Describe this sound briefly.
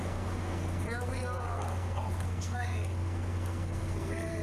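Commuter-train diesel locomotive idling at a station platform, a loud steady low hum.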